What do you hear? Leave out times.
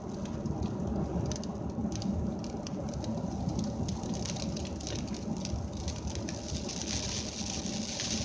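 Rain falling on a moving car's windshield and roof, heard inside the car over a steady low road and engine rumble.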